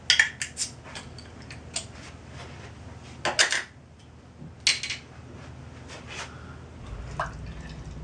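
A glass beer bottle being uncapped and handled: a sharp click right at the start as the cap comes off, then scattered clinks of glass and metal, the loudest about three and a half and four and a half seconds in. Near the end the beer starts pouring into a glass.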